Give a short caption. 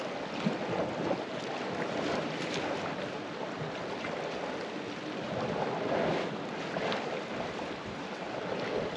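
Sea washing against cliff-foot rocks in a light swell.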